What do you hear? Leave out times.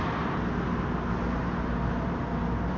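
Ice hockey skates gliding and scraping on rink ice, with about eight sharp scrapes or knocks spread through, over a steady hiss and low hum.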